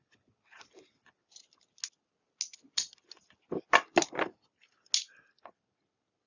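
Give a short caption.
Scattered small clicks and rustles of insulated hook-up wire, crimp quick-disconnect terminals and hand tools being handled on a wooden workbench while wiring a power switch. The clicks come in two clusters.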